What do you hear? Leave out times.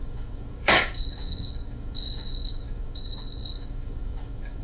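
DeLonghi Clessidra drip coffee maker giving one sharp loud click.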